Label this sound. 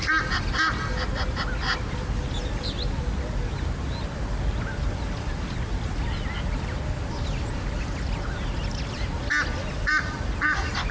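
bird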